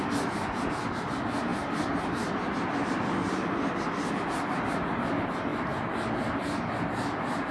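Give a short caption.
Green chalkboard being wiped with a yellow sponge duster, in quick, continuous back-and-forth scrubbing strokes that rub the chalk writing off.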